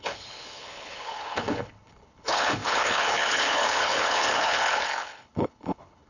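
A power tool runs twice: first a short run of about a second and a half, then a louder run of about three seconds that winds down near the end.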